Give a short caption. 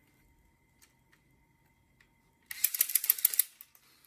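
Lego Technic MP5 toy gun firing on full auto.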